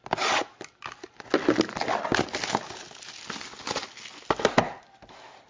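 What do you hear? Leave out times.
Plastic shrink-wrap being torn off a sealed trading-card box and crumpled: several crinkling, tearing bursts.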